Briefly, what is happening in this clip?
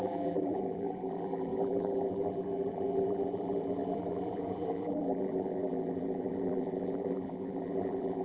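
R.G. Mitchell kiddie ride running, giving a steady engine-like hum.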